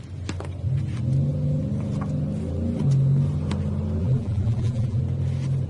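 Metal palette knife working thick paint, giving a few sharp scattered clicks and scrapes, over a steady low rumble that shifts in pitch a few times.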